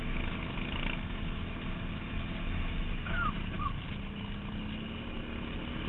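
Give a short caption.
Quad bike (ATV) engine running steadily as it is ridden along a snowy track.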